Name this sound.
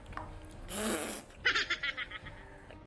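censor bleep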